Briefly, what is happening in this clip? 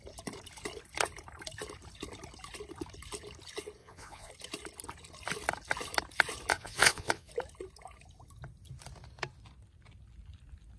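Clear liquid poured from a small plastic bottle into a large plastic jug, trickling and splashing with irregular sharp drips.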